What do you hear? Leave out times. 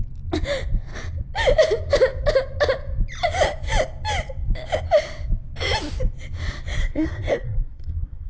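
A woman crying: gasping breaths, sobs and whimpers in broken bursts, over a steady low hum.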